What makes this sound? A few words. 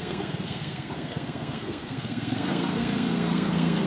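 engine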